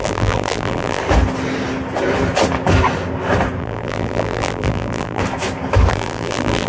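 Irregular thumps and taps of sneakered feet and hands landing on a foam exercise mat during burpees, with a couple of heavier low thuds among sharper taps.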